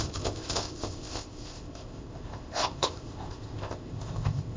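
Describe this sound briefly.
Hands opening a Panini Preferred trading card box and pack: cardboard and pack wrapper rustling and crinkling, with scattered taps and clicks as cards are handled.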